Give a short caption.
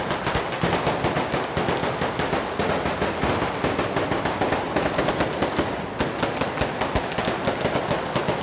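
Daytime firework battery of firecrackers strung on lines over a street, going off as a dense, continuous rattle of rapid cracks.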